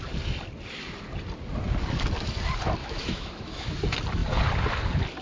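Wind buffeting the microphone in gusts, over the wash of sea water.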